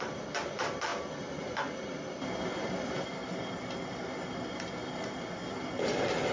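Quick metal taps and clinks of a pan and utensil against an aluminium boil pot over the steady rush of a propane cooker burner under the boiling pot. The rush jumps louder about six seconds in.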